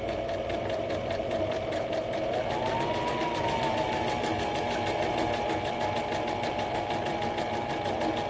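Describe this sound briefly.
Brother XR3774 electric sewing machine stitching a wide zigzag along a raw fabric edge, its needle going up and down in a fast even rhythm.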